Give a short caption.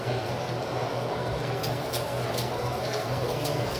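Chicken and vegetable stir fry simmering in its sauce in a wok, bubbling softly with a few small scattered pops over a steady low hum.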